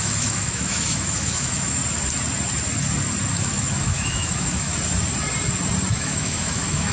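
Steady low outdoor rumble with a constant thin high whine over it and a few faint clicks; no monkey cries.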